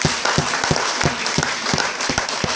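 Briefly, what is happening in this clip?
Audience applauding: many hands clapping in a steady, dense round.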